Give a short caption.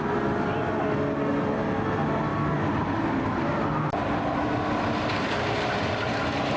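Roller coaster trains running on their tracks, a steady rumble with riders' screams, changing abruptly several times.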